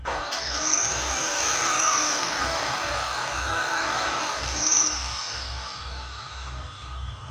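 Handheld electric power tool cutting into an areca palm trunk. Its motor whines up sharply, then slides slowly down in pitch. About halfway through it revs up again and slides down once more, fading near the end.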